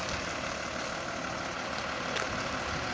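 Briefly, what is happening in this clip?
Iveco lorry's diesel engine running at low speed while the truck manoeuvres.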